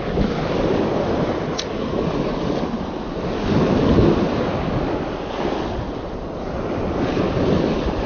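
Small waves breaking and washing up over shallow sand at the shoreline, swelling and easing in surges, loudest around the middle. Wind buffets the microphone throughout.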